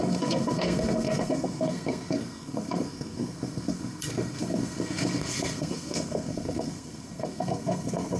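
Pumped rainwater gurgling and trickling from a thin tube into a toilet cistern in quick, irregular spurts as the cistern fills, with a sharp click or two.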